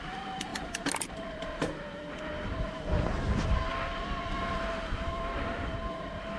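Electric mountain bike's assist motor whining steadily, its pitch wavering slightly, while the bike climbs a trail. A few sharp clacks of the bike jolting over rough ground come about a second in, and a low rumble of tyres and wind on the microphone swells after about three seconds.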